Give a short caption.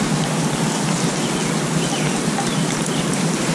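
Light rain pattering.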